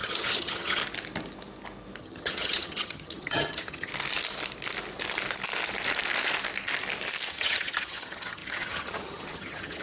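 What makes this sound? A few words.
piping bag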